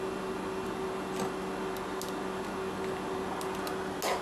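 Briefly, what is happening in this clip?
Shattered tempered-glass pot lid crumbling at its centre as the knob is pressed: a few faint ticks.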